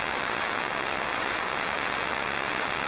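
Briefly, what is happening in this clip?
Loud, steady rush of air over the microphone of a camera riding on a Parrot Disco fixed-wing drone in flight, with a faint steady whine mixed in.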